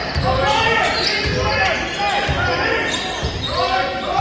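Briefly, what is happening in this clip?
Basketball bouncing on a gym's wooden floor, the thuds echoing in a large hall, with players and onlookers calling out.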